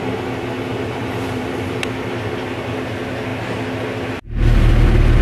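A steady low electrical hum of room tone with one faint click about one and a half seconds in. Near the end it cuts suddenly to the much louder low rumble of a car's interior.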